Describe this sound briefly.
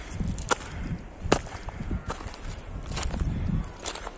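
Footsteps on a dry mountain trail: irregular sharp clicks and snaps underfoot.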